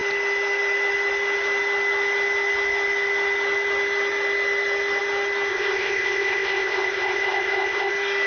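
Handheld heat gun running, with a steady whine over a rush of air.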